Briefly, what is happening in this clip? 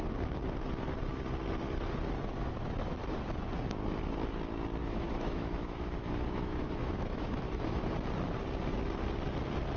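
Honda Click 125i scooter's single-cylinder engine running while riding, its pitch drifting a little up and down, under heavy wind buffeting on the microphone.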